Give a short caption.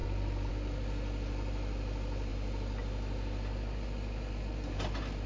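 JCB 3DX backhoe loader's diesel engine running steadily while its rear backhoe arm digs, with a few short sharp knocks.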